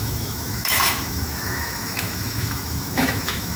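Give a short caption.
Steel ladle and mixer-grinder jar clinking against a stainless-steel pressure cooker as ground coconut paste is scraped into the curry. There are several short, sharp metal clinks.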